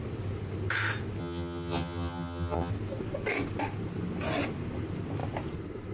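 Steel spoon scraping and clinking against a metal kadhai as poha (flattened rice) is stirred, in irregular strokes with the loudest scrape about half a second in.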